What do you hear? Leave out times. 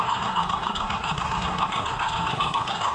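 Small engine of a miniature working-model concrete mixer running steadily, with a rapid, even beat.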